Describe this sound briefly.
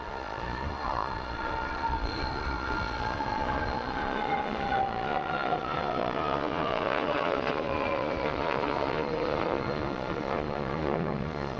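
Jet engines of an RAF Voyager tanker and a Saab JAS 39C Gripen fighter flying past in formation.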